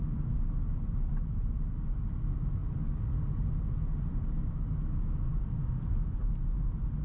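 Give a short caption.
Renault Trafic van on the move, a steady low rumble of engine and road noise with no change in pace.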